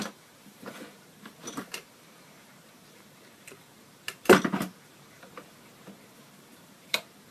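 Scattered clicks and knocks of small objects being handled at a lathe, with the loudest cluster about halfway through and two sharp clicks near the end.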